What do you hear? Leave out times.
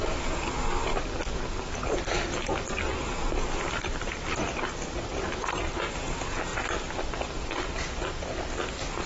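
Close-miked chewing of Chinese takeout food with the mouth closed: soft wet clicks and light crunches.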